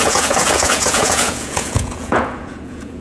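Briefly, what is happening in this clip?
Kosher salt poured into a glass jar.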